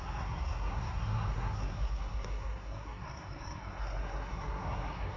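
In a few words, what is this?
insect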